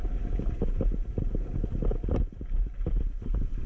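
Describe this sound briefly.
Low rumble with frequent jolts and rattles from an e-bike being ridden over a rough dirt and rock track, with wind on the microphone.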